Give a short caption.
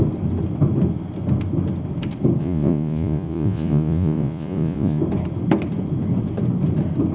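Hail and heavy rain pelting a flagstone patio and lawn: a dense, steady downpour with many sharp clicks of single hailstones striking the stone.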